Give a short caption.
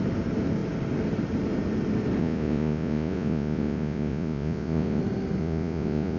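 Yamaha FZR600R's inline-four engine running hard on the road, heard under heavy wind noise on the helmet microphone.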